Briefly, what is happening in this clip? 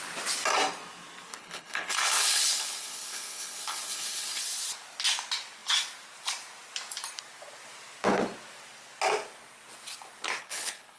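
Food preparation sounds.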